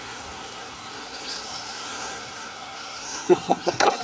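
Radio-controlled touring cars running on asphalt, their motors whining high and rising and falling in pitch as the cars speed up and slow down, over a steady hiss.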